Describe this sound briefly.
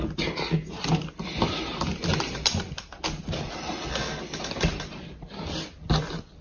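Irregular small clicks, taps and rattles of plastic and metal RC truck parts handled and fitted together by hand.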